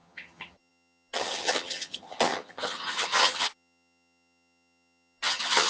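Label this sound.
handling noise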